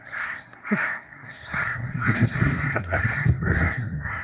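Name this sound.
bird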